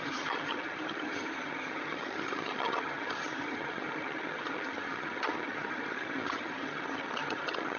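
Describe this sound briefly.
Scattered small clicks and taps of hard plastic parts being handled as a circuit board is seated back in a small plastic instrument case and the case is pressed shut, over a steady background hiss.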